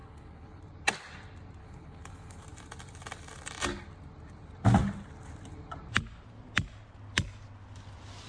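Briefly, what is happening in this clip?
Axe driving a plastic felling wedge into the back cut of a standing tree.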